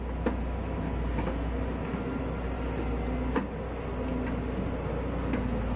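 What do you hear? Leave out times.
Steady low engine drone of road-construction machinery, with a few sharp clicks from the new microwave magnetron and its wiring being handled.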